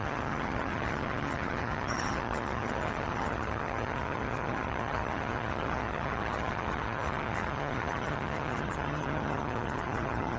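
Steady city ambience: an even low rumble and hiss of distant traffic, with a faint short high chirp about two seconds in.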